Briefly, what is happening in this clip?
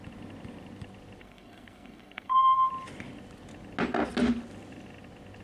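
Runs of quick, sharp clicks as a Samsung Galaxy A3's touchscreen is tapped through its menus.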